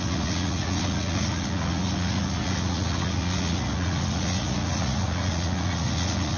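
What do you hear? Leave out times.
Engine of a self-propelled automatic brick-making machine running steadily as it creeps along laying rows of green clay bricks, a low even hum.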